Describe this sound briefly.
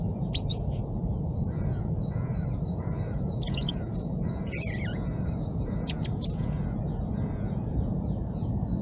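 European robin singing short phrases of high, thin notes.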